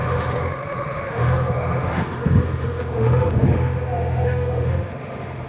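JCB backhoe loader's diesel engine running steadily, with a few brief rubbing knocks from a hand handling the phone. The engine sound eases off slightly about four and a half seconds in.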